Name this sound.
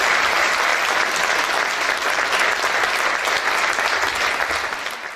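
audience applause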